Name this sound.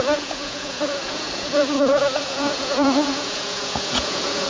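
flying insect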